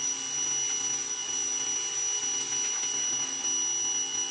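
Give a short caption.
Greenworks 2000 PSI electric pressure washer running steadily, its motor and pump giving a constant whine over the hiss of the high-pressure water spray.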